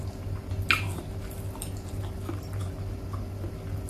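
A person chewing a mouthful of food, with faint wet smacks and small clicks and one sharper smack about a second in. A low steady hum runs underneath.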